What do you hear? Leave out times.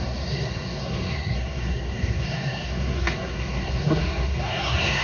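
Electric pet hair clippers buzzing steadily while shaving a cat's fur short.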